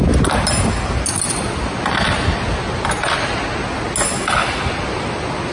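Metal wrenches clinking as they are laid back into a toolbox drawer: about seven separate sharp clinks, well spaced, with a dull knock just at the start.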